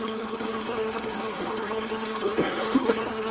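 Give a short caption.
Film projector running: a steady mechanical whir and hum of the motor and film transport.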